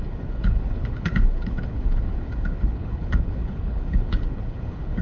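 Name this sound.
tool handling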